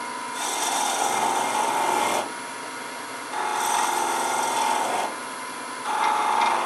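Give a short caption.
Wood lathe running with a steady hum while a chisel cuts into the spinning wooden pen blank in about nine short passes, each a rough scraping hiss. The bead is being tapered down to a point before the pen is parted off.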